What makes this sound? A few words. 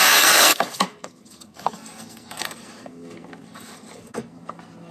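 cordless ratchet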